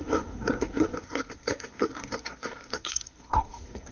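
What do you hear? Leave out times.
Biting and chewing of chunks of chalk coated in a thick wet paste.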